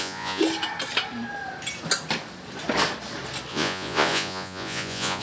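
Spoons and forks clinking and scraping against plates as several people eat, in scattered irregular clicks.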